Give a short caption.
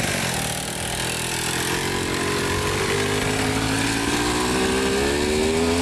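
Yamaha Blaster ATV's single-cylinder two-stroke engine under hard acceleration.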